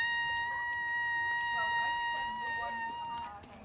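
A green leaf blown as a whistle against the lips, sounding one long, steady, high note. The note settles into pitch at the start and stops about three and a half seconds in.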